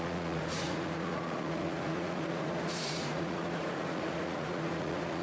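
Steady mechanical hum with two short hissing bursts, about half a second in and about two and a half seconds in.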